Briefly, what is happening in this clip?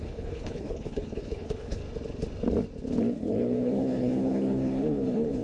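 Husaberg TE 250 two-stroke enduro motorcycle engine revving up and down under riding load, its pitch rising and falling repeatedly.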